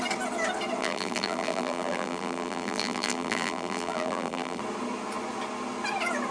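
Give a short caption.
A cat meowing in several long calls that waver and fall in pitch, over the clinks of a spoon against a steel cooking pot and a steady hum.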